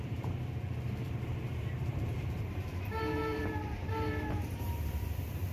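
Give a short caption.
EMD GL18B locomotive's eight-cylinder EMD 8-645 two-stroke diesel running steadily under the cab, heard from inside the cab.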